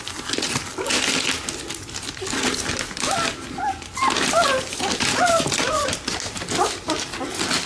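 Young puppies whimpering in short, high, sliding squeaks, many in quick succession, as they root and nuzzle for a teat. Newspaper under their paws rustles and crinkles throughout.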